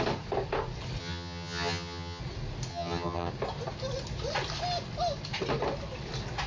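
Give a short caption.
Water splashing in a kitchen sink as a Vizsla puppy is bathed and has water poured over him from a mug, with sharp irregular splashes and knocks.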